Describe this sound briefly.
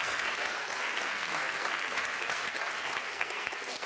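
Audience applauding, many people clapping at once.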